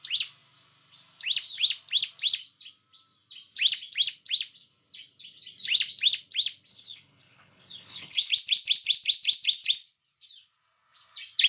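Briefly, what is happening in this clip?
Bar-winged prinia (ciblek) calling.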